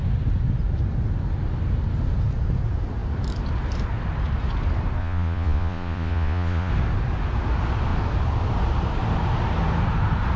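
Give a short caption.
Wind noise on a GoPro microphone while cycling, over steady road and traffic noise that swells a couple of times.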